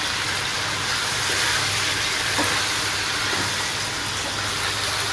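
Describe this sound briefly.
Chicken pieces frying in oil with garlic and ginger in a wok, a steady sizzle as they are stirred with a spatula.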